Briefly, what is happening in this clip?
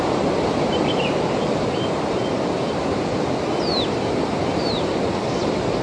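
Ocean surf washing steadily over rocks at the foot of a cliff.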